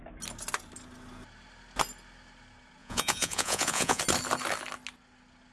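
Car tyre rolling over spiral compact fluorescent bulbs, the glass tubes cracking and shattering. A single sharp crack comes about one and a half seconds in, then a dense run of crackling and popping glass lasting about two seconds.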